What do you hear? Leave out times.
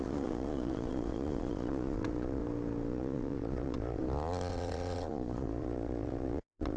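Bajaj Pulsar NS200's single-cylinder engine, breathing through a newly fitted aftermarket exhaust, pulling under way.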